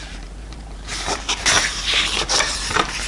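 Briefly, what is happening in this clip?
Album packaging being handled and unwrapped.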